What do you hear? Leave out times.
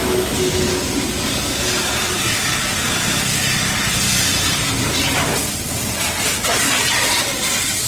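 Water spraying onto a car: a steady hiss that keeps swelling and fading as the jet moves over the bodywork.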